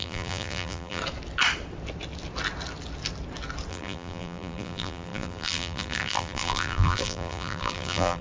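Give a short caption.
Close-up biting and chewing of thin, crisp sheets of edible coloured paper.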